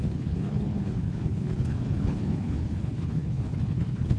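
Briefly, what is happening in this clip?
Many motorcycle engines running together in a steady low rumble.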